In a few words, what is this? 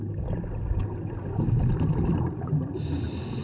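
scuba regulator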